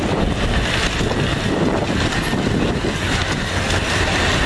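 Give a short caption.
Steady low rumble of wind buffeting the microphone over outdoor background noise.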